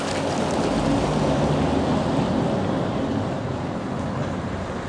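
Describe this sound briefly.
A steady high hiss.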